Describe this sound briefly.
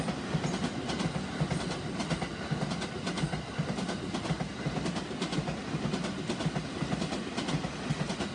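Level-crossing warning bell ringing steadily.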